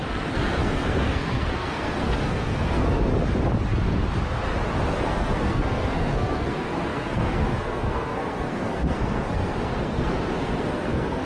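Ocean surf washing over a rocky shoreline, with wind buffeting the microphone in a steady low rumble.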